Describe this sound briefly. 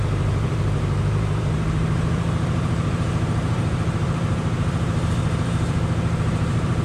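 Light single-engine airplane's piston engine and propeller droning steadily, heard from inside the cockpit.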